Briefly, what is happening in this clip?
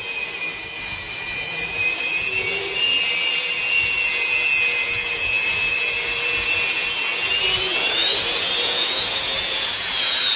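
Aircraft turbine engine whining steadily.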